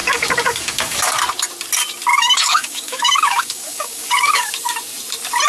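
Wooden spatula stirring chopped red radish, radish leaves and dal in a non-stick pan: scraping and tapping at first, then several runs of short squeaky chirps.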